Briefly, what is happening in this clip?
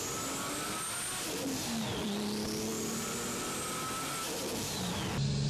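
Tuned Nissan Skyline R33's RB26 straight-six accelerating hard through the gears: the revs climb, drop at two gear changes and climb again, with a high turbo whine rising and falling with them.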